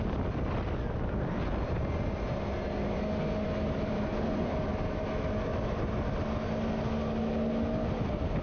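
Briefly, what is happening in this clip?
Mini jet boat's 1053cc Yamaha four-stroke engine running steadily at speed, with water rushing along the aluminum hull. The engine note shifts slightly now and then.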